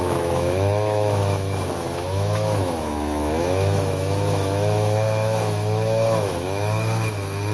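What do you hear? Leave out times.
Gasoline brush cutter's engine running while cutting tall grass.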